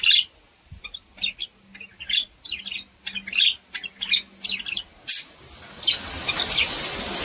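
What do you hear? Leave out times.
Budgerigar chirping: quick runs of short, high chirps broken by brief pauses.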